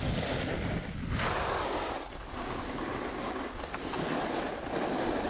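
Snowboard sliding and scraping over groomed snow while the rider slows down, with wind buffeting the microphone. The low wind rumble is strongest early, and a grainy scraping hiss takes over about one and a half seconds in.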